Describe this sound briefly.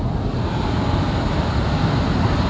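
Road and tyre noise heard inside a moving car's cabin: a steady low rumble.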